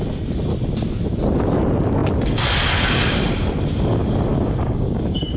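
Wind buffeting the microphone in a heavy, continuous low rumble, with a louder rush of noise about two and a half seconds in.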